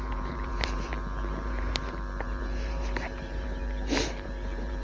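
A steady hum made of several constant tones, with faint scattered clicks and a short rustle about three and a half seconds in.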